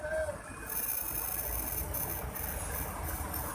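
Steady street traffic noise with a low rumble.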